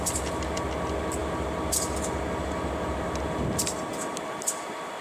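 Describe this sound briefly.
Diesel locomotive running, heard from inside its cab: a deep steady drone under a rumbling rattle, with scattered sharp clicks.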